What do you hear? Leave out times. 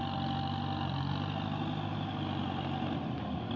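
Farm tractor's diesel engine running steadily under load as its front dozer blade pushes soil.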